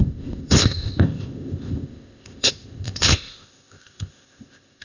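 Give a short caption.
Mini Coca-Cola aluminium can opened by its pull tab: a few sharp clicks, the loudest with a short hiss of escaping gas as the can pops open.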